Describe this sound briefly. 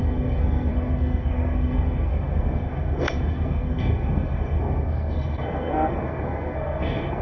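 An 8 iron striking a golf ball teed high off grass.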